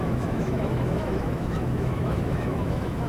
plage municipale, Aix-les-Bains, France - ambiance de plage.
Face au lac ambiance de plage avec bande cyclable en béton.